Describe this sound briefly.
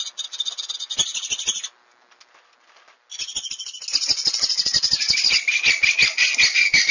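Hacksaw cutting through a 1/8-inch aluminium plate, trimming it to length.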